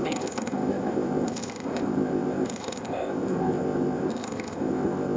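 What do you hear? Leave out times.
Socket ratchet wrench on a long extension, being swung to back out a bolt.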